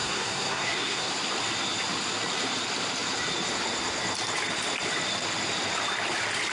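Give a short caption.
Steady rush of flowing mineral-spring water.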